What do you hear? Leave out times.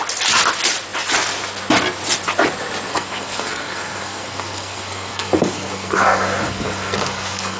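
Footsteps and scattered knocks and clicks on the stripped bus body's bare metal floor and loose debris.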